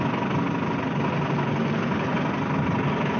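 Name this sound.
engine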